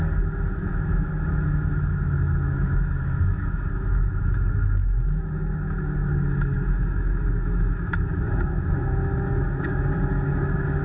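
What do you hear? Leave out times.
Peugeot 205 rally car's four-cylinder engine heard from inside the cabin, driven hard on track. The pitch climbs under acceleration and drops sharply at each of several gear changes.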